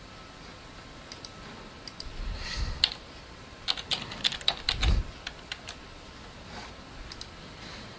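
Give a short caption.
Computer keyboard being typed on in short bursts of quick key clicks with pauses between them.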